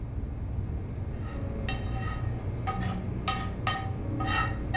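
A metal spoon scraping and knocking against a metal pot as cooked food is scraped out into a plastic container: a run of about six ringing clinks starting one and a half seconds in, the loudest about three and a half seconds in, over a steady low hum.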